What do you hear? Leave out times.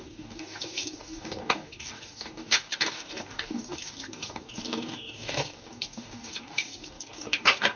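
Cups and glasses being washed by hand in a sink: water running and splashing.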